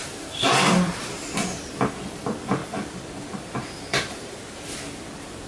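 Makeup pencil and cosmetic cases handled at a table: a short rustle about half a second in, then a string of small clicks and taps, the sharpest just after three and a half seconds in.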